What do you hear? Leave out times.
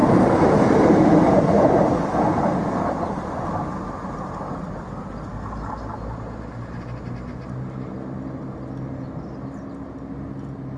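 Two coupled Class 170 Turbostar diesel multiple units passing through the station.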